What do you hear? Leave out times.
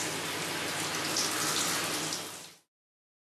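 Shower spray running steadily onto a person and the tiled shower, a dense hiss of falling water with a few sharp splashes.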